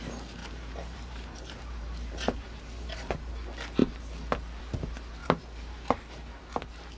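Footsteps: a steady series of sharp steps, about two a second, starting a little under two and a half seconds in, over a faint low hum.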